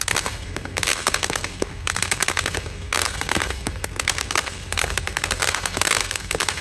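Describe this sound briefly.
Consumer fireworks cake firing at night.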